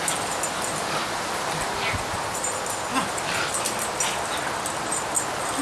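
Pug puppy whimpering in short, separate high cries while being handled toward a wire crate it has not been trained to, with a few sharp clicks.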